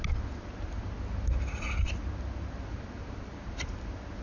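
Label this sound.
stylus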